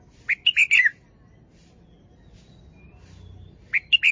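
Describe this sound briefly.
Red-whiskered bulbul singing.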